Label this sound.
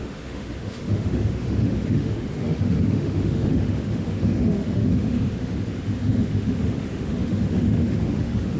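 thunder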